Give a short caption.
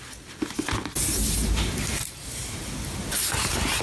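Paper handling: a hardcover book's paper dust jacket rustling and sliding with a few light knocks.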